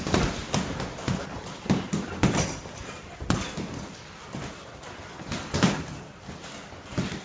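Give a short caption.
Boxing gloves punching a heavy bag: repeated thuds in uneven flurries of combinations.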